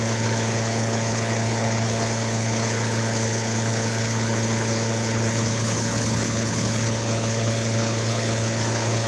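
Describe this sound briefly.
Hot-air balloon inflator fans driven by small petrol engines, running steadily at full speed as they blow cold air into the envelope.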